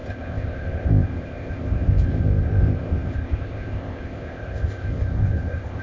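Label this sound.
ship machinery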